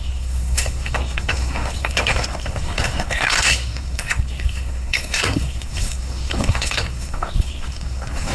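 Steel trip-hitch parts of a John Deere No. 51 plow clinking and knocking as the hitch assembly is handled and lifted off the frame: a scatter of light metal clinks, with a louder knock a little over three seconds in.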